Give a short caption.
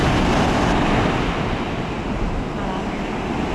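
Rough ocean surf breaking and washing up the beach, with wind buffeting the microphone.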